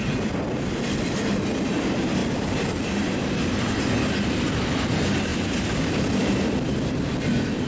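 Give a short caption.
Double-stack intermodal freight train cars rolling past: a steady rumble of steel wheels on rail with intermittent clicks.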